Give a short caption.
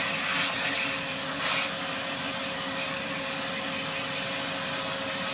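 Barber's ceiling-hung hair vacuum hose, the hair-cleaning machine, sucking cut hair off a customer's head. A couple of knocks come first.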